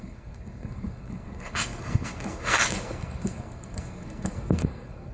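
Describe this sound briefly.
Screwdriver driving the housing screws into a Ford 7.3L diesel starter. A few faint scrapes and clicks come from the tool turning in the screw heads.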